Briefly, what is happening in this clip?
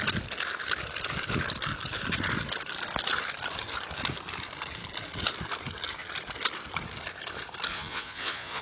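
Dogs being walked on pavement: a steady clatter of small metallic jingles and rattles from dog tags, leash clips and a four-wheeled dog wheelchair rolling over asphalt.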